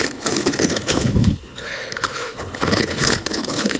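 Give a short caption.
Utility knife cutting through an asphalt shingle: a gritty scraping and crackling as the blade drags through the granule-coated mat.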